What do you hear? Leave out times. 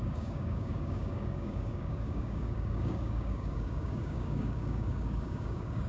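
Truck's engine and road noise running steadily.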